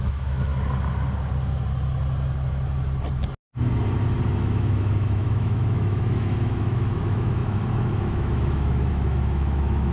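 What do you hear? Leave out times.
Diesel truck engine running with a steady low rumble.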